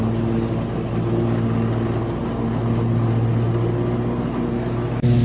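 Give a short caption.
Ride-on lawn mower's engine running steadily under load while cutting tall, overgrown grass.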